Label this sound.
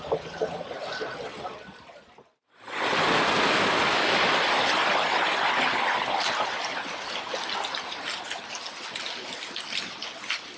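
fountain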